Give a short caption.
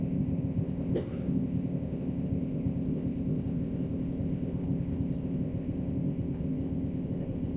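Regional train running at speed, heard from inside the passenger car: a steady rumble of wheels on rail with a constant low drone. A few sharp clicks stand out.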